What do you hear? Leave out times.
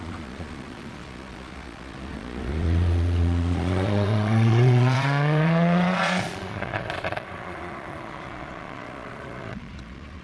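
Modified cars pulling away one after another, their engines revving up as they accelerate.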